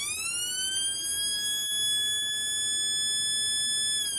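Homemade transistor siren oscillator sounding through a small loudspeaker, fitted with a 33 microfarad test capacitor in place of the faulty original. The tone swoops up fast, holds steady, then begins a slow glide down near the end, like an American police siren, and close to how its builder remembers it.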